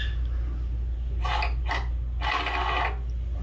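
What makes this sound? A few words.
cat toy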